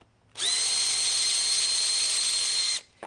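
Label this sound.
cordless drill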